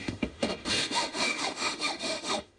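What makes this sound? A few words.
metal file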